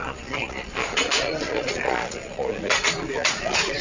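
People talking, with several sharp clinks and knocks, about six, scattered through the middle and end.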